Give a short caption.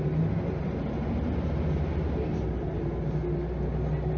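Scania L94UB bus's diesel engine thrashing under acceleration, heard inside the saloon.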